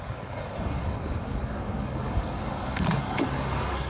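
A motorhome's habitation door being handled as someone goes in: a sharp latch click about three seconds in, then a lighter knock, over a low rumble.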